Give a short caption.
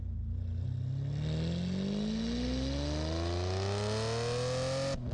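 BMW E34 with a V12 engine, heard at the exhaust: idling steadily.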